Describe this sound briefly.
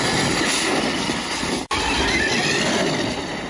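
Traxxas X-Maxx RC monster truck's brushless electric motor whining as the truck is driven over snowy ground. The whine rises and falls in pitch several times as it speeds up and slows down.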